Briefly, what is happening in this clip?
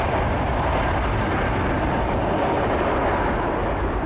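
Twin-engine Airbus A320-family airliner's jet engines at takeoff thrust during the takeoff roll, a loud steady rush of jet noise heard from close by.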